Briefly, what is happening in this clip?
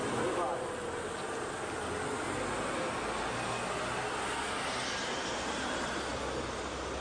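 Street sound from a camcorder's own microphone: people talking and motor vehicle engines running.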